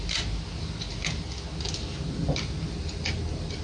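A few faint, scattered clicks of tarot cards being handled: card edges and long fingernails tapping against the stiff card stock as the cards are moved.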